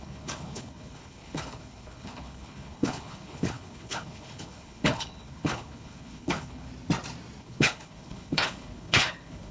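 Repeated hammer blows on metal during a car tyre change: about fifteen sharp strikes at an uneven pace, one or two a second.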